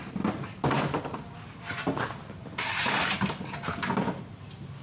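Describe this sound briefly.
A shovel scraping into loose gravel on a truck bed.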